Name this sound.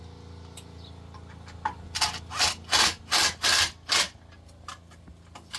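impact wrench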